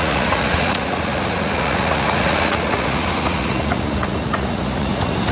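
A motor running steadily with a low, even hum. A few light clicks in the second half.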